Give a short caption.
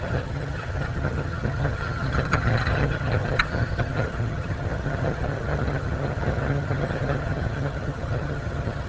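Wind rumbling on the microphone over the wash of the sea against a concrete breakwater, with a few faint clicks.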